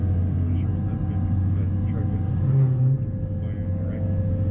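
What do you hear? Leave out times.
Caterpillar 994 wheel loader's V16 diesel engine heard from inside the cab, running steadily with its pitch rising and falling as the loader works.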